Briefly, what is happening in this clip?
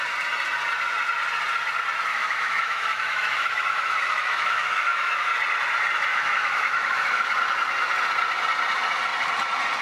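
Model diesel locomotive's DCC sound playing a running diesel engine through its small onboard speaker, with the clatter of model train wheels on the track.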